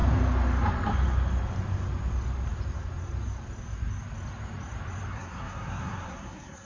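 A passing car's low rumble fading away over the first few seconds, with insects such as crickets chirping steadily in the background.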